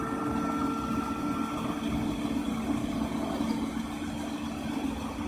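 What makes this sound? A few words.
CNC machine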